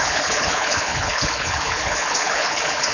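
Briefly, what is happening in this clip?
Heavy downpour: a steady hiss of rain falling on papaya and banana leaves and the surrounding garden.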